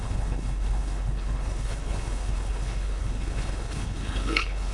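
Motorboat engine running steadily at low speed, with wind buffeting the microphone. A brief high-pitched cry sounds about four and a half seconds in.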